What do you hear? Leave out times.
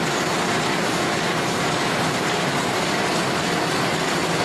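Automatic pocket envelope making machine running at production speed: a steady mechanical clatter of rollers, folding and feeding mechanisms, with a faint even beat.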